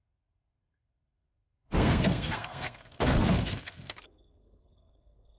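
Two loud crashing impacts of a boot stamping down, one about two seconds in and another about a second later, each with a rough rattling tail that cuts off abruptly.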